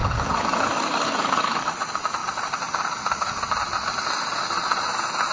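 Steady hiss from the surgical field as the implant drill, turning at 500 rpm, goes 1 mm deeper toward the maxillary sinus floor, which is not yet perforated. A brief low thump comes right at the start.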